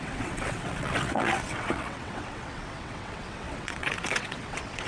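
Unpacking noise: a black strap harness with plastic buckles being handled and lifted out of a foam-lined cardboard box, with one brief loud thump about a second in and a cluster of light buckle clicks near the end. A low rumble of wind on the microphone runs underneath.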